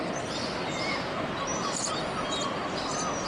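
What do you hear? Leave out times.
Yellow-legged gull chicks peeping.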